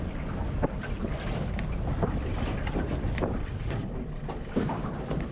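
Wind buffeting the microphone over the low, steady run of a Mercury outboard motor at slow trolling speed, with water splashing against the small boat's hull.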